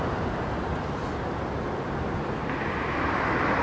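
Steady road-traffic noise, an even low rumble with no distinct events, growing a little louder near the end.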